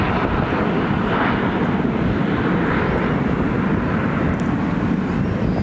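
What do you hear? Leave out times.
Jet roar from the Blue Angels' F/A-18 Hornet formation passing during a display, a loud, steady rush.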